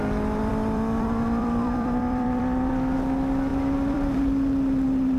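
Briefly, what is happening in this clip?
Benelli 600i inline-four motorcycle engine accelerating hard.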